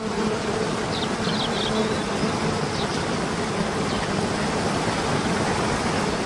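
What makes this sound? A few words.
waterfall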